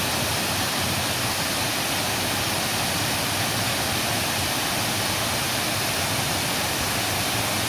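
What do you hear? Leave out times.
Waterfall rushing.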